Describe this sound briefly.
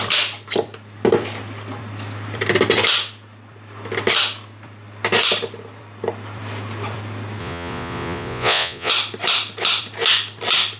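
Kitchen knife slicing through a large, crisp Korean radish and striking a wooden cutting board. First come scattered single cuts.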